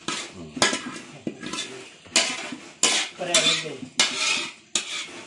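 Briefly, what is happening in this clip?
Metal spoon scraping thick cooked laing out of a metal wok into a stainless steel tray.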